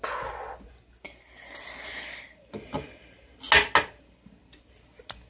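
Plastic Lego bricks of a toy gun clicking and rattling as it is handled. There is soft rustling at first, then a few scattered clicks, with two sharp, loud clicks close together about three and a half seconds in.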